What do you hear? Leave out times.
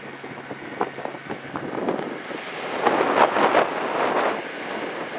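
Small wooden boat running at speed under an outboard motor: wind buffeting the microphone and water rushing past the hull.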